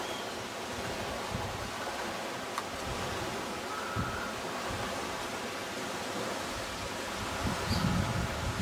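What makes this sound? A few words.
wind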